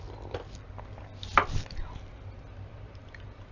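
Close-miked eating and drinking sounds: a quiet sip from a mug, then a loud sharp noise a little under one and a half seconds in, followed by quieter mouth and handling noises.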